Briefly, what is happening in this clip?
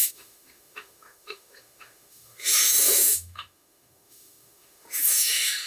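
Close-miked eating of Chapagetti black-bean noodles.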